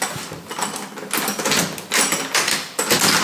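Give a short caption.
A door being opened.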